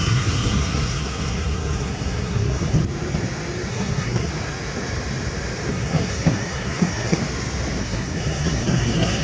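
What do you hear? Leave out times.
Passenger train running on the track, with a steady rumble of wheels on rail.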